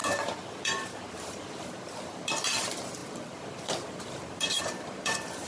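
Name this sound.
spatula in pot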